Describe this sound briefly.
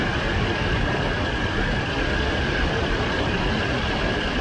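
Racing kart's engine running steadily at speed while lapping a dirt oval, heard onboard as a constant drone with a steady high whine over it.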